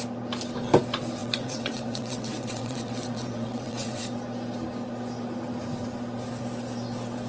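Soft rustling and crinkling of a plastic piping bag being handled and filled, over a steady low mechanical hum, with a single sharp click about half a second in.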